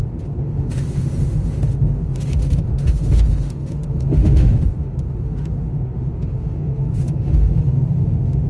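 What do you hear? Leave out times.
Road noise inside a moving car: a steady low rumble of tyres and engine, with a few brief sharp knocks or clicks along the way.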